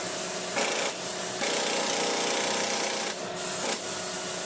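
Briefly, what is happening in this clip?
A machine running steadily with a constant hum and hiss.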